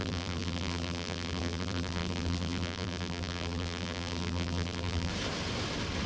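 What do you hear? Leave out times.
Heavy rain hitting a vehicle's windshield and roof, heard from inside the cabin as a loud, steady hiss, over a steady low rumble from the vehicle.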